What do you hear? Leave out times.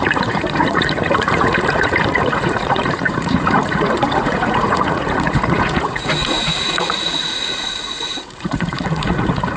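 A scuba diver's breathing through a regulator, heard underwater.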